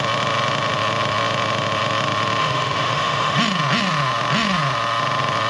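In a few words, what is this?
nitro engine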